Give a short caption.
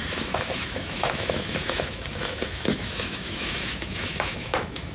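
Hands crushing and crumbling a pressed block of baking soda into powder: a soft gritty crunch with many scattered sharp cracks as chunks snap apart.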